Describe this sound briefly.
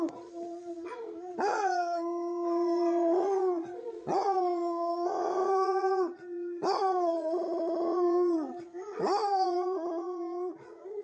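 Basset hound howling: a string of long, steady-pitched howls, one after another with barely a break, each starting with a short sharp note.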